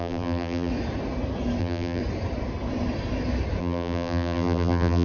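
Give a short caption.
Freight cars loaded with wind-turbine blades rolling past on steel wheels, a steady rumble and rattle on the rails.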